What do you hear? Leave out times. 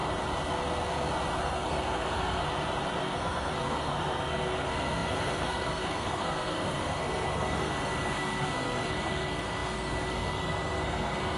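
Jet airliner engines: a loud, steady rush with a thin steady whine over it, unchanging throughout.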